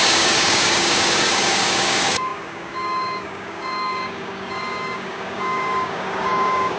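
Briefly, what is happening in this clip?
Johnston street sweeper at work: its fan and gutter brooms make a loud, steady rush over the truck's engine.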